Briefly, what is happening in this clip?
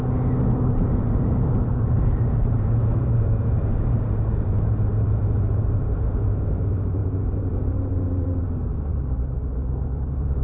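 Motorcycle engine running at steady cruising revs, with a constant low rumble of wind and road noise.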